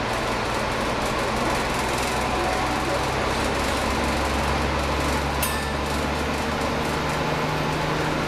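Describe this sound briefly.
Volvo B9TL double-decker bus's six-cylinder diesel engine and drivetrain running under way, heard from inside the upper deck. The engine note shifts in steps several times.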